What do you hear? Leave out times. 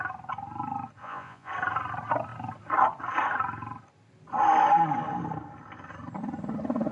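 A run of long, loud roars with short breaks between them.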